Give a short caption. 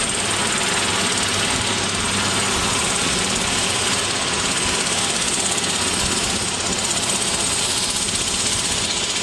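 Sikorsky S-76 helicopter running on the ground, its twin turbine engines and turning rotors making a loud, steady noise.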